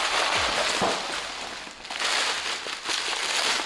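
Tissue paper rustling and crinkling as it is pulled out of a gift bag and unwrapped, in several bursts with short pauses between them.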